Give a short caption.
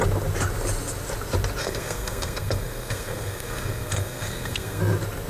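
Scattered small clicks, knocks and scrapes of a record player's chassis being worked back into its wooden cabinet by hand, over a steady low hum.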